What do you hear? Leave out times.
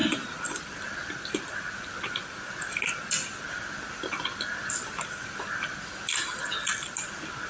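Close-miked eating of a soft cream cake: scattered sharp mouth clicks and soft chewing, irregular and quiet, over a faint steady background tone from the microphone.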